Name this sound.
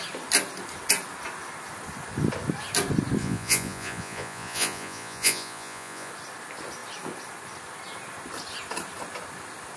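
wrench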